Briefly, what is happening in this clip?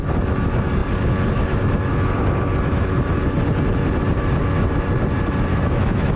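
Outboard motor on an aluminium racing dinghy running hard at a steady pitch, heard from on board, with wind buffeting the microphone and water rushing past the hull.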